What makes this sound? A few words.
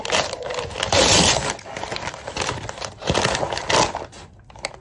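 paper bag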